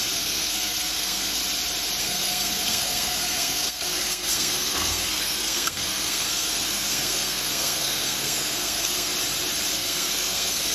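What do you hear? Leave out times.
A CNC steel strip drilling and bending machine running: a steady whirring hiss with a constant hum, and a few sharp clicks and knocks from its tooling.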